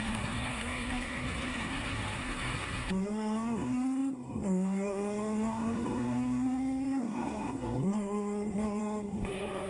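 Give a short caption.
Honda VTEC four-cylinder engines revving hard on track in several clips cut one after another. The engine pitch climbs and drops back at each gear change.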